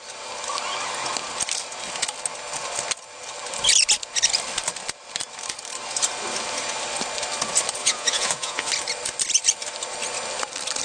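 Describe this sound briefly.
Scattered soft clicks, taps and scrapes from portioning pizza dough by hand: a bench scraper cutting dough on a stainless steel scale and dough balls set down in a plastic tray.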